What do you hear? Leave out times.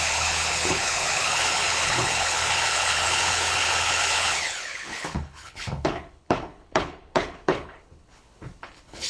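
Electric drill spinning a mixing paddle through clay slip in a plastic bucket.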